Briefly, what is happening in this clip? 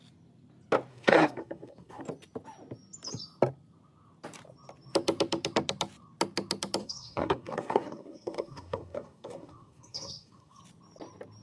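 Pliers and a hammer pulling old nails from weathered wooden planks: scattered knocks and taps of metal on wood and planks knocking against the table.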